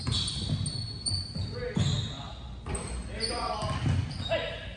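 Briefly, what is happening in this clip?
A basketball bouncing repeatedly on a hardwood gym floor, with sneakers squeaking, in a large reverberant gym.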